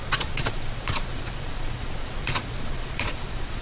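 Typing on a computer keyboard: about eight separate keystrokes at a slow, uneven pace, over a low steady hum.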